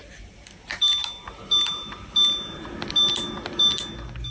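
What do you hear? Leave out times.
Winix air purifier beeping in answer to remote button presses: about a dozen short, high beeps at uneven intervals.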